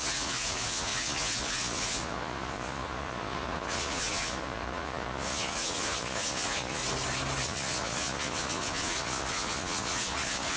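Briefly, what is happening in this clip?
Paintbrush bristles rubbing back and forth across a painting panel, laying down a thin, watery acrylic glaze in continuous scratchy strokes.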